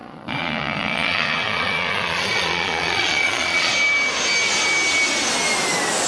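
Boeing 737 jet airliner flying low overhead: a loud jet rush with a steady high engine whine that drops a little in pitch as the plane passes. It starts suddenly about half a second in and stops suddenly near the end.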